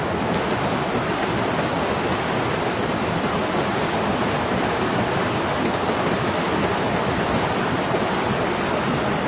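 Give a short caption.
Steady rushing water: a constant, even roar of flowing or falling water with no breaks.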